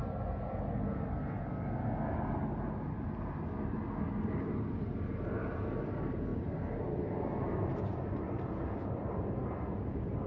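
Jet noise from a Boeing 777-200ER's two Rolls-Royce Trent engines as it passes overhead at altitude: a steady, even rumble with faint tones drifting in pitch.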